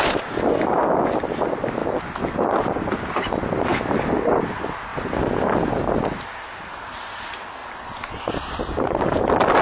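Wind buffeting the microphone of a hand-held camera, in uneven gusts with a few handling knocks and rustles. It eases off for a few seconds, then a louder gust comes near the end.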